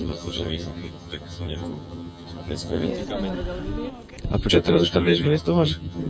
abstract:
here i spent the last day of my childhood, on the day of children, the 1st of june... and i was trying little balls into a net, but couldn't score at all and got a lollipop :: when you were 17 or what? :: there was really something going on that day? :: of course, on the day of children there was always something happening here :: i really didn't know about that :: maybe today not anymore, but back then... :: and you are sure this wasn't in mc donalds? :: no, come on! :: when i was a child i wanted to climb up that stone but i was too small :: and what about today? :: i'm not sure :: if you don't try... come on! :: barbara, you have already been up there? :: yes, recently i even went there with my laptop :: why with your laptop? :: because i was doing some work for university when you were just bumming around :: oh no, i'm always aspiring...